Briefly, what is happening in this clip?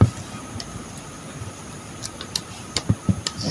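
Silicone spatula stirring a slime mixture in a ceramic bowl.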